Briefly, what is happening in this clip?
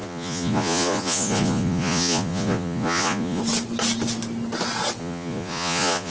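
Sharpie felt-tip marker drawing on paper: a series of short scratchy strokes as the petals are outlined.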